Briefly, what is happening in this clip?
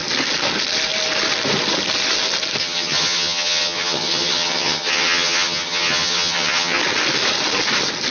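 Wrapping paper being torn and crumpled off gift boxes by several pairs of hands.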